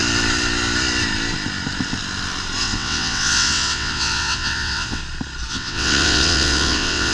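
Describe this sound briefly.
Snowmobile engine running hard, its pitch rising and falling as the throttle opens and closes, with clatter from the sled.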